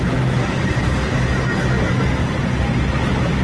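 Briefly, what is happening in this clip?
Sydney Trains Waratah double-deck electric train pulling out of the platform, its carriages running past with a steady noise and a low hum.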